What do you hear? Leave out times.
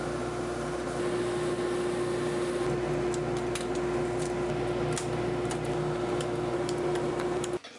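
Home-built laser cutter running: a steady hum with one constant mid-pitched tone over a hiss.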